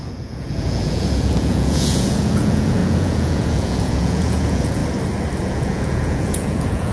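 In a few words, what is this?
traffic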